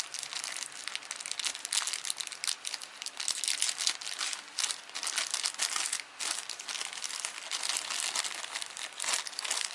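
Thin clear plastic bags crinkling and crackling irregularly as hands handle and open them to get at the capsule-toy parts inside.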